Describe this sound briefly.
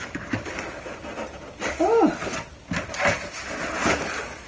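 Cardboard box flaps scraping, creaking and rustling in short bursts as a stuck shipping box is pried open.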